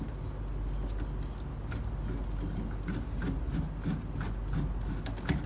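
Scattered light clicks and knocks of plastic toy-telescope parts being handled and adjusted, the sharpest knock near the end, over a steady low hum.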